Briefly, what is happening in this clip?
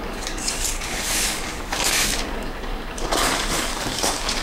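Large sheets of transfer paper being handled on a paper trimmer: faint paper rustling and sliding in several short bursts, with a few light clicks.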